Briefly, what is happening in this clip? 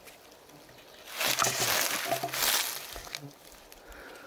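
Rustling and crunching of ground and vegetation being disturbed. A few faint ticks come first.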